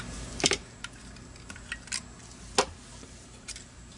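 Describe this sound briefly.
Small plastic clicks, snaps and taps as a Logitech G Pro Wireless mouse's scroll-wheel assembly is pried apart and its parts are set down, coming in irregular clusters, over a faint low hum.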